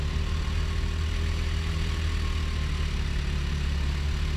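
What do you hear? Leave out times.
Go-kart engine running under load through a lap.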